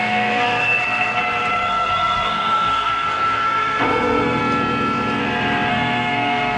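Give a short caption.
A sustained drone of several held pitches with no beat.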